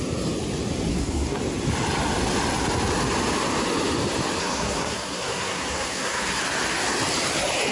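Ocean surf breaking and washing up the beach, with wind buffeting the microphone; the wash swells a couple of seconds in and again near the end.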